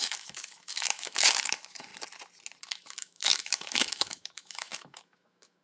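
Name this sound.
foil wrapper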